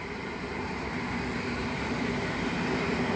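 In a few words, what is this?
train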